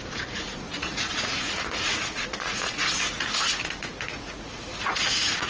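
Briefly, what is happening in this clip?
Paper pages of an album photobook being turned by hand: soft rustles and short flicks of paper.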